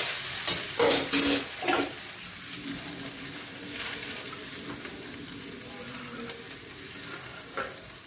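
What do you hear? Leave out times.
Steel spatula stirring and scraping cooked basmati rice in a metal kadai.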